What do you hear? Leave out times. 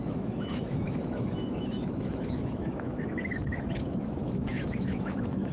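Small birds chirping now and then over a steady low background rumble, with short rustles of thin nylon tent fabric being handled and spread out.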